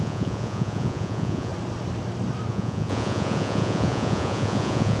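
Sea waves and wind buffeting the microphone, with a faint low hum from a passing motorboat's engine in the first few seconds. About three seconds in, the sound changes abruptly to surf washing around rocks.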